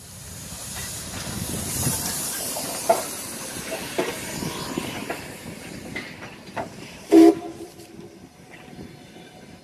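Steam locomotive passing close by with loud steam hiss that swells about one and a half seconds in, followed by passenger coaches rolling past with wheel clicks over the rail joints. One short, loud pitched blast about seven seconds in.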